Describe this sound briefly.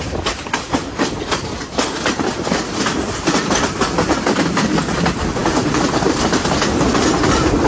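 Passenger train running along the line, heard from an open carriage window: a steady rumble of the wheels on the rails with many sharp clicks as they cross rail joints.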